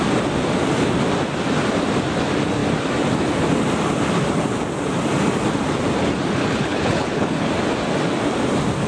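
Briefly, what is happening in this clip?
Steady rushing noise on the Sky Surfer FPV plane's audio feed in flight. It is like air rushing past, with no clear motor tone and only small dips in level.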